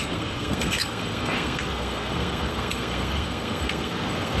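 Light metallic clicks of Allen (hex) keys being handled and tried for size on a bolt, a handful of them spread over a few seconds, over a steady low hum of shop background noise.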